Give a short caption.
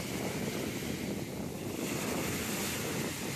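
Ocean surf breaking and washing up the beach, mixed with wind buffeting the microphone in a steady rough rush.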